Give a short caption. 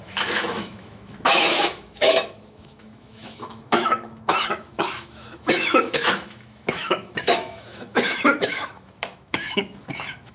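Shovel scraping up rocks and debris from a concrete floor and tipping them into a plastic bucket.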